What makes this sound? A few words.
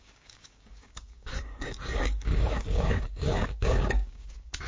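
cutting board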